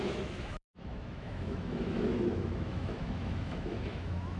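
Stage fire effects burning off, a steady low rumbling roar that cuts out completely for an instant about a second in.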